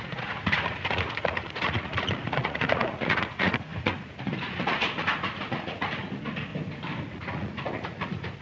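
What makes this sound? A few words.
horse hooves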